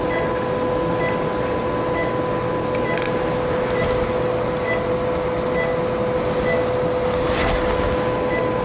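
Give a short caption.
Operating-room background.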